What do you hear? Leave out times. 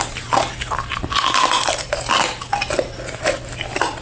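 Hard ice being bitten and crunched between the teeth.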